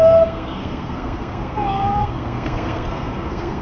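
Two short, high-pitched cries, the louder one right at the start and a fainter one about two seconds in, over the steady noise of a paddled kayak moving through the water.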